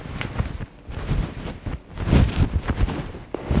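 Cloth rustling and bumping against the microphone as a crocheted shawl is wrapped around the neck and adjusted: irregular scrapes and low thuds, heaviest about halfway through.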